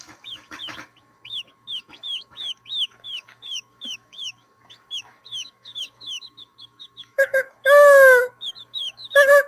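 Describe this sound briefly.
Baby quail chick peeping.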